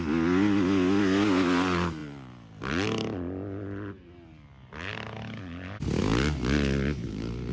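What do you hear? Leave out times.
Yamaha motocross dirt bike engine revving hard and backing off as it rides the track, its pitch climbing and falling again and again. The sound breaks off and jumps in level several times.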